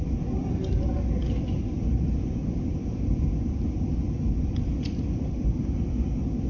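Steady low rumble of background noise, with a few faint clicks and scrapes from a three-hole fiber optic stripper closing on the fiber and drawing the coating off.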